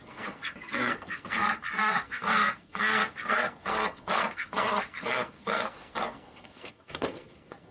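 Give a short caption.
Domestic ducks quacking.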